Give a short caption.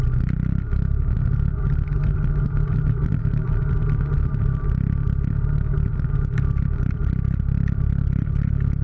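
ATV engine running steadily while the machine drives along a rough dirt trail, with frequent small jolts and rattles from the bumpy ground.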